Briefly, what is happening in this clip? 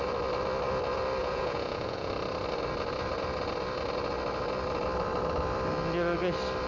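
Yamaha F1ZR's two-stroke single-cylinder engine running steadily under way.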